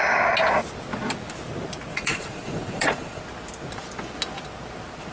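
Plastic oil bottle being handled and opened: about a second of rustling, then a few light, sharp plastic clicks as the screw cap is twisted off and set down.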